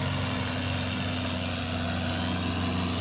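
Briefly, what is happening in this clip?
Fiat 640 tractor's three-cylinder diesel engine running steadily under load as it pulls a trolley piled with sugarcane, growing a little louder as it comes closer.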